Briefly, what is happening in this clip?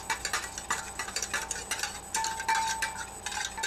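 Metal fork scraping and clinking against the inside of a tin can and a steel pot, as canned chicken is flaked out into the soup. The clicks and scrapes are irregular, with one sharp clink.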